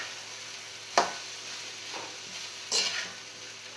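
Cooked rice and vegetables stir-frying in oil in a large aluminium kadai, with a steady sizzle. A metal spatula scrapes and knocks against the pan several times, about a second apart.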